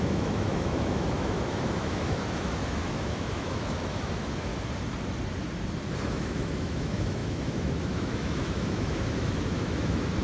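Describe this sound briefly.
Ocean surf breaking and washing up a sand beach.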